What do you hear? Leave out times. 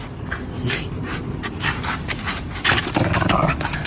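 Male Shiba Inu growling a rolling 'grrrr' in bursts while being stroked on the head: a lively, good-natured grumble.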